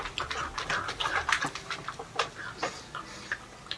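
Ice cream being eaten with a metal spoon from a glass dessert bowl: faint, scattered clicks and scrapes of the spoon against the glass.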